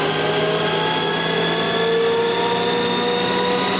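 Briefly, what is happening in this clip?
Forestry mulcher rotor, driven through its belt drive by the carrier's hydraulics, spinning up for a vibration reading during balancing.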